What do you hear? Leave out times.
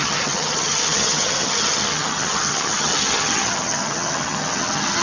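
Battery-electric RC hovercraft's shrouded propellers and lift fan running: a steady rushing whine that slides up and down in pitch with the throttle.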